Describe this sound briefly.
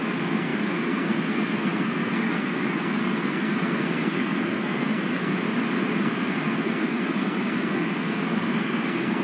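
Steady, even rushing noise on an outdoor webcam microphone, with no splashes or other separate sounds standing out.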